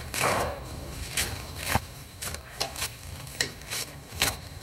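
Sheets of newspaper rustling and crackling in short, irregular crackles as they are unfolded and pulled apart by hand.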